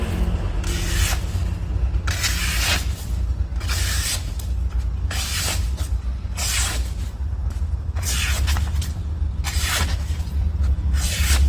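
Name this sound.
knife cutting paper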